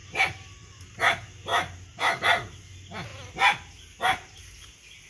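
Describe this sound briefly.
A dog barking.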